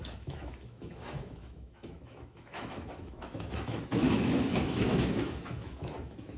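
A golden retriever romping around a room: a string of knocks and thumps, with a louder rumbling stretch about halfway through.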